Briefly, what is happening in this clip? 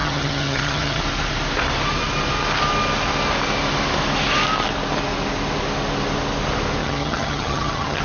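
Steady low hum of an idling car engine, with faint high whistling tones coming and going and a few light clicks.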